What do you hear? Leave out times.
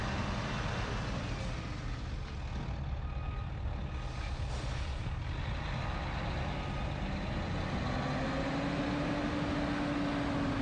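Mercedes-Benz Actros 3848 truck tractor's diesel engine running steadily as the truck drives around, its note rising and falling with engine speed.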